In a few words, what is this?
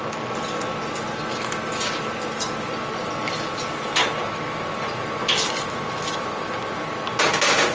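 dishes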